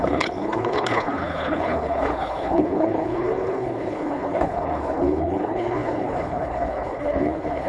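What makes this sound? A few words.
car engine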